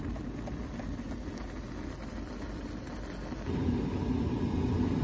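A pot of Teumsae ramyeon boiling on the stove, giving a steady low bubbling rumble that gets louder about three and a half seconds in.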